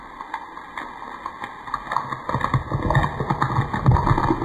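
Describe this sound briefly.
Irregular light ticks and taps.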